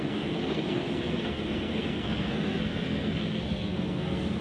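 Diesel engine of a wheel loader running steadily under load, a constant low hum over machine noise.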